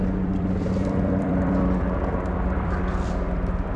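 An engine running at a steady speed, a low, even drone.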